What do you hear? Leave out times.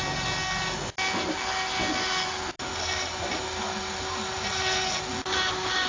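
Handheld electric rotary tool running at high speed with a steady whine, its fine bit grinding into hardened cement as a statue is carved.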